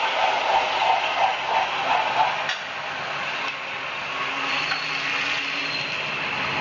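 Spice paste sizzling steadily as it fries in hot oil in a steel kadhai, with a single sharp knock about two and a half seconds in.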